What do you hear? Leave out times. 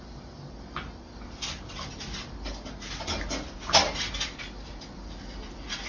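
English bulldog puppy rolling and scrambling on a quilted floor mat: scattered short clicks and scuffs.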